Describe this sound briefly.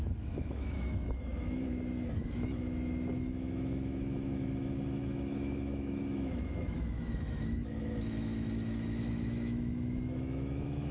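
Motor vehicle engine under way.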